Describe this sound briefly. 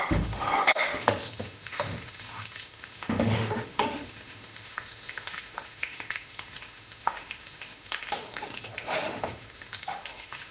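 Egg-coated potato cutlets sizzling and crackling in hot oil in a frying pan. Now and then a louder clatter of metal tongs or a ladle against the pan as the cutlets are lifted out of the oil.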